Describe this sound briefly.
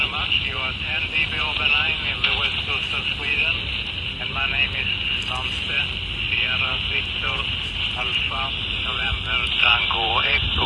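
Single-sideband voice received on a Quansheng UV-K5 handheld on the 20 m amateur band, heard through its speaker under a steady band of hiss.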